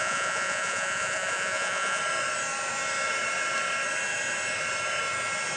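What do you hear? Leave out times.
Craft heat tool (embossing heat gun) blowing steadily.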